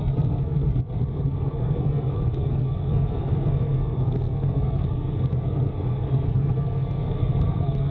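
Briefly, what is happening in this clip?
Wind and road noise on the handlebar-mounted camera of a road bike descending at speed.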